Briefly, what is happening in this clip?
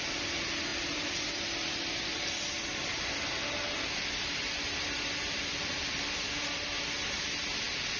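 Holztek nesting CNC router machining board panels: a steady hissing whir of the cutting spindle, with a faint hum underneath.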